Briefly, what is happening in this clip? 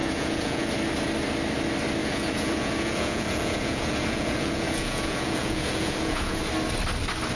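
Interior ride noise of a NovaBus LFX city bus under way: its Cummins ISL9 diesel and drivetrain give a steady drone with an even hum of tones, over road noise. A few short clunks and rattles from the body.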